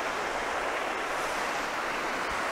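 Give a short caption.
Steady rush of fast-flowing, swirling river water.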